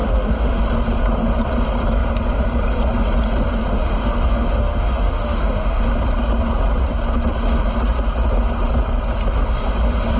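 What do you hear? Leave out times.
Dog sled running over a packed, groomed snow trail: a steady, loud rushing noise of the runners sliding on snow, with a strong low rumble.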